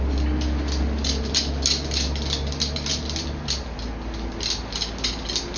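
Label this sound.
handling objects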